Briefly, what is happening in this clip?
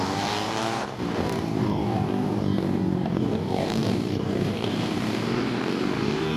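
Several flat track motorcycles racing around a small dirt oval. Their engines rev up and back off again and again, the overlapping notes rising and falling in pitch.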